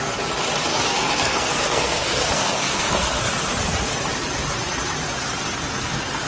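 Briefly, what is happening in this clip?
Steady rush of water pouring into and churning in fish-farm tanks, with a steady machine hum from the tanks' water system underneath.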